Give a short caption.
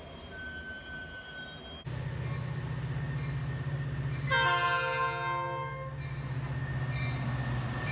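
Metra diesel passenger locomotives passing at a station.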